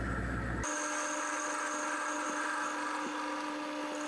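Metal lathe running with the chuck spinning as the cutting tool faces the end of a steel bar. A steady machine hum gives way abruptly, about a second in, to a thinner steady whine with a faint high tone.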